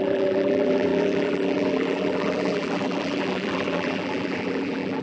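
A Toyota High Mobility Vehicle (Kōkidōsha) driving past, its diesel engine running at a steady note over tyre and road noise. It is loudest about half a second in, then fades, and drops away abruptly near the end.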